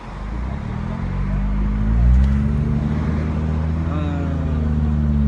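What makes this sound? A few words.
car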